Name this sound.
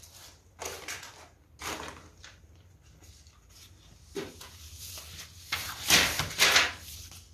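paper rustling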